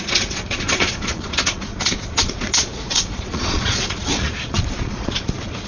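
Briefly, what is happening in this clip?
Thick plastic wrapping on a rolled-up, compressed mattress crackling and rustling under the hands as the roll is pressed along and turned over.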